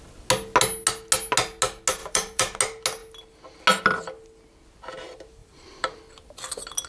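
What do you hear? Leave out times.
Small steel hinge parts clinking against a steel forming block and press table.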